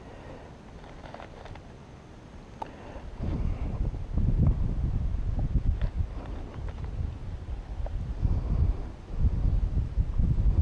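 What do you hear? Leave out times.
Wind buffeting the microphone.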